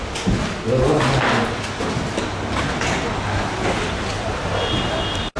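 A person's voice briefly, about half a second in, over a steady noisy background with a few scattered knocks; the sound drops out for an instant near the end.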